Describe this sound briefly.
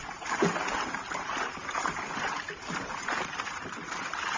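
Many fish thrashing and splashing at the surface of a crowded seine net in shallow water, a continuous crackling slosh of water, with hands reaching in among them.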